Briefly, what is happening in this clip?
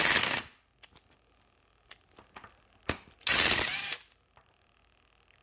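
Impact wrench hammering on the front sprocket drive nut of a Yamaha FZ1 to break it loose.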